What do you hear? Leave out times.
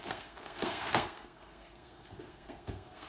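Cardboard box and plastic wrap being torn open and handled: rustling, scraping and a string of sharp knocks.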